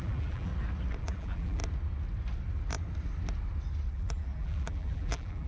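Airbus A380 rolling out on the runway after touchdown with its spoilers raised, heard from inside the cabin: a loud, steady low rumble. Sharp clicks and knocks come through it unevenly, roughly two a second.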